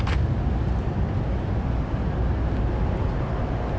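Steady low rumble of city street traffic, with a brief hiss a fraction of a second in.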